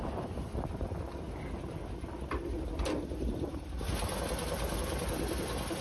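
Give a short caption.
The truck's 391 cubic-inch Ford gasoline V8 engine idling steadily.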